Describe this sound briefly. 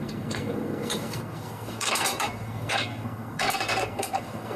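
Small steel hardware clinking: hex nuts and washers tapping against each other and the U-bolt as they are handled and threaded on by hand. The clinks come in several short runs of quick clicks.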